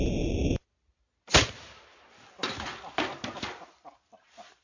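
Shot from a large homemade compressed-air arrow launcher: a loud rush of escaping air that cuts off abruptly just under a second in, then a single sharp blast as the rubber-kicked ball valve dumps the air chamber, followed by a run of knocks and rattles and a few faint clicks.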